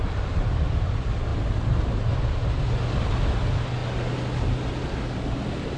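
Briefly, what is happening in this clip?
A vehicle driving.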